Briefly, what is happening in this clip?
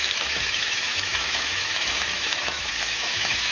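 Bone-in lamb ribs searing in hot oil in a frying pan: a steady sizzle, with a few short knocks of metal tongs and a fork against the pan as the meat is turned.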